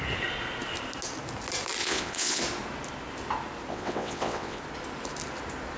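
Hook-and-loop (Velcro) strap on an Air Jordan 8 sneaker being pulled open, two short loud rips about one and a half seconds in, followed by lighter handling rustles and clicks.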